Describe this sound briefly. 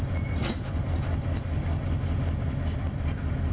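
Diesel engine and road noise of a 1999 Isuzu Cubic KC-LV380N city bus heard from inside the cabin while under way: a steady low drone.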